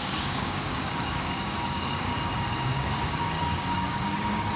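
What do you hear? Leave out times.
Melbourne High Capacity Metro Train electric train at the platform.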